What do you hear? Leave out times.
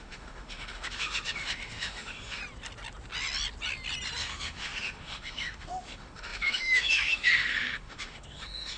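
A large flock of gulls calling over one another in many short, overlapping cries.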